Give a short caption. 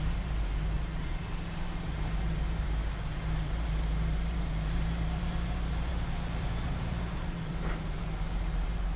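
MAN semi-truck's diesel engine running steadily under way, with road noise, heard inside the cab as a constant low hum.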